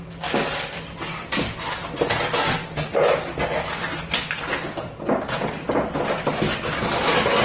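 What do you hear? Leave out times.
Handling noises as a plastic-bodied airsoft rifle is worked out of its foam packaging insert: scattered rubbing, rustling and knocks.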